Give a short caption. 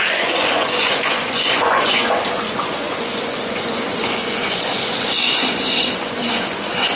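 Hot broth poured from a pot into a small stainless-steel pot of liver sausages.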